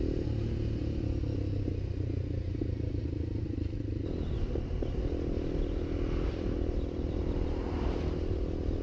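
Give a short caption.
Motorcycle engine running under way, heard from the moving bike.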